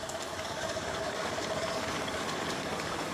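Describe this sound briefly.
Miniature 7¼-inch gauge steam locomotive sounding its chime whistle.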